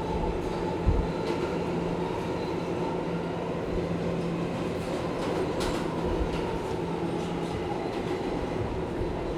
Soundscapes > Urban
Subway ride NYC
Riding inside the NYC train between stops Classon and Bedford Nostrand. Recorded on an H4n Pro. Doors open and close.
inside, metro, train